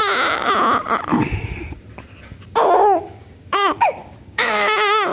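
Newborn baby crying: a long, wavering wail at the start, shorter rising-and-falling cries about two and a half and three and a half seconds in, and another long wavering wail near the end.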